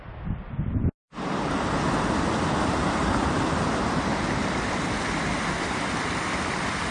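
A few low thumps, then, after a sudden cut, a steady rushing noise of a vehicle on the road.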